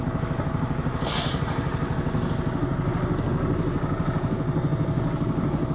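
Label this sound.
railcart engine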